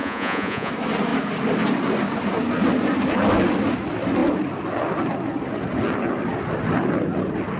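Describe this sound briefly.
Jet noise from a Eurofighter Typhoon's twin EJ200 turbofans.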